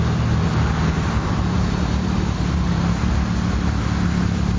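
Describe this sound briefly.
Engines of several modified cars idling and pulling away as they drive slowly past one after another, a steady low engine note throughout.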